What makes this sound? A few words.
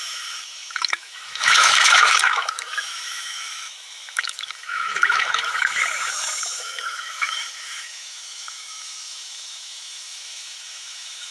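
water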